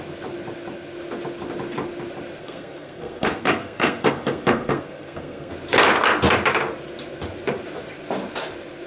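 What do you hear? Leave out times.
Table football play: sharp knocks of the hard ball striking the plastic players and the table, with clacks of the rods.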